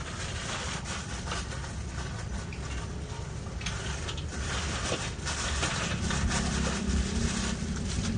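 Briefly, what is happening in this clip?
Wooden pestle pounding in a clay mortar as papaya salad is made.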